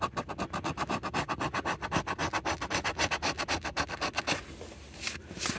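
A coin scraping the coating off a scratch-off lottery ticket in rapid back-and-forth strokes, about seven a second, for roughly four and a half seconds, then stopping. One short scrape follows near the end.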